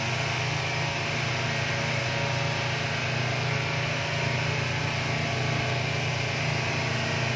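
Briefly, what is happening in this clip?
Motorboat engine running steadily at cruising speed, with a steady hiss of water and wind, heard from inside the boat's enclosed cabin at the helm.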